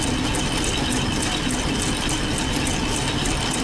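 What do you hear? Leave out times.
K'nex plastic model four-cylinder engine running steadily under solar-powered drive: rapid, even clicking of plastic gears and linkages over a constant motor hum.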